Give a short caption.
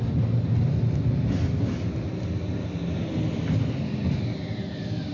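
Tram running along its rails, heard from inside the car: a steady rumble of wheels on track with a few steady motor tones.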